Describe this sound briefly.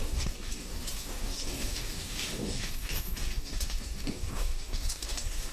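Mountain bike running fast down a forest dirt singletrack: tyres rolling over roots and leaf litter, the bike rattling and clattering with many sharp knocks, over a deep steady rumble.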